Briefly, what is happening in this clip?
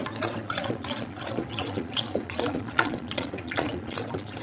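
Milk pouring from a carton into a stainless steel saucepan, the stream splashing into the milk already in the pan with many irregular glugs and spatters.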